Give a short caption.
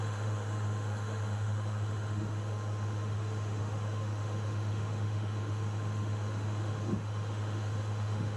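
Steady drone of a Cessna Citation Mustang's twin Pratt & Whitney PW615F turbofans heard inside the cockpit while the jet taxis, with a constant low hum as the loudest part.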